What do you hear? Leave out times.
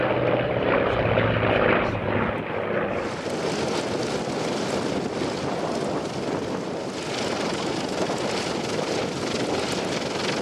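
Grumman F7F Tigercat's twin Pratt & Whitney R-2800 radial engines and propellers.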